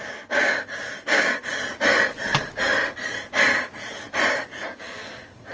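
A young woman panting hard in quick, rhythmic breaths in and out, gasping for air as she wakes with a start; the breaths grow quieter near the end.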